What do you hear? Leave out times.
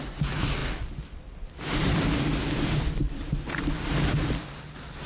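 Wind buffeting the microphone in gusts.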